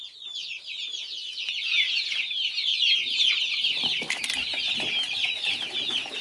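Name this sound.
chick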